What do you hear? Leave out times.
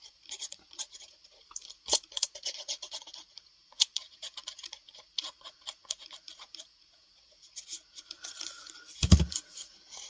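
Small handling noises from a plastic glue bottle and kraft cardboard as white glue is squeezed onto the card: light scratches, rustles and clicks.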